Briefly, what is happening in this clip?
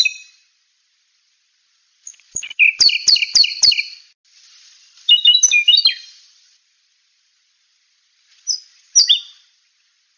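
A small songbird singing in four short bouts of high, quick, whistled and repeated notes, with pauses between the bouts.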